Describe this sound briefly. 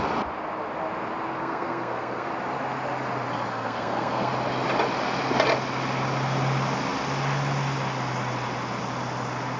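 Traffic noise on a rain-wet street.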